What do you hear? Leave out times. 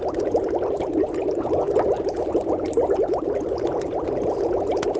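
Steady, dense bubbling crackle, like liquid bubbling or boiling, made of countless tiny pops in a muffled mid-range band and running on without a break.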